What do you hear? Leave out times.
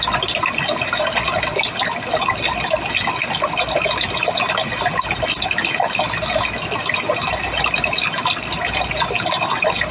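Aquarium water trickling and bubbling at the surface: a faint, steady patter of small drips and splashes.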